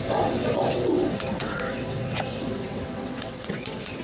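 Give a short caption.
Knife chopping a banana flower held in the hand, the blade cutting through the florets in quick, irregular sharp chops.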